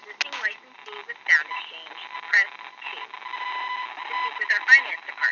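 A phone call's audio coming faintly over a smartphone's speakerphone, thin and narrow like a phone line: scraps of a voice too faint to make out, with a steady held tone near the middle.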